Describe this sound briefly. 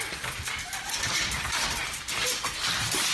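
Several excited West Highland white terriers making dog noises, mixed with irregular scrapes and knocks as they jump up against the wooden walls of their kennel pens.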